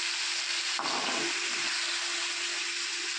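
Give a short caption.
Chopped tomatoes sizzling in hot oil in a metal wok, freshly added, the sizzle slowly dying down. A slotted metal spoon stirring gives a few soft knocks against the pan.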